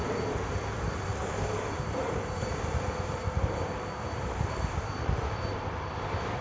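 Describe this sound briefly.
Bosch BGS21X320 bagless canister vacuum cleaner running steadily: a rush of air with a steady high whine, while its floor nozzle is pushed back and forth over a laminate floor.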